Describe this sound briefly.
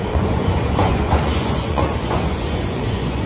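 A JR East E657 series electric limited express train arriving at a station platform and rolling past at slowing speed.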